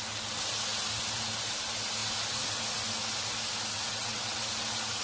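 Chopped red onions sizzling steadily as they fry in oil in a kadai.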